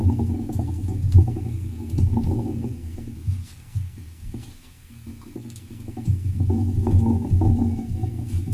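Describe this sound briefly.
Typing on a computer keyboard in three bursts, with short pauses between them.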